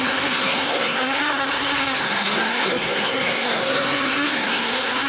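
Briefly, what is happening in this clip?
Several 5th-scale RC off-road trucks' small two-stroke petrol engines running together, each revving up and easing off on its own so that the pitches overlap and cross.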